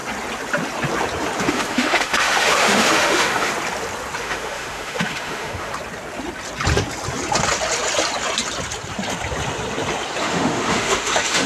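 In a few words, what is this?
sea water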